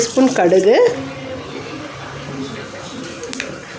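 A woman speaking for about a second, then a quiet stretch of faint hiss with one light click near the end.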